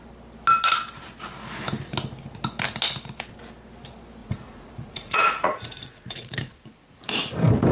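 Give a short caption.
A metal measuring cup clinks against a glass jar and a stainless steel mixing bowl as sugar is scooped and poured in: several separate clinks with a short ring.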